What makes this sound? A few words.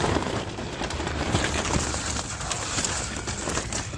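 twigs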